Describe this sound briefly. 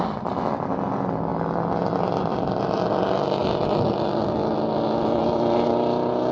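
A race car's engine accelerating down the course in one long pull.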